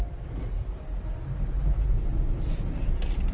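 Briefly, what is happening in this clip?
Road vehicle on the move: a steady, heavy low rumble of engine and road noise, with a few faint clicks and knocks over it.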